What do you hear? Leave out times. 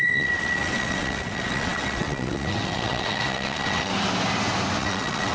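City street traffic.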